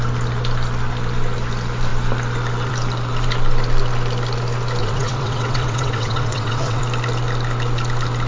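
Reef aquarium water circulating, trickling and splashing steadily, with a steady low hum underneath.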